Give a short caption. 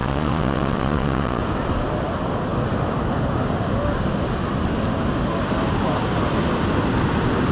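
Sea surf washing steadily on a sandy shore, mixed with wind buffeting the microphone.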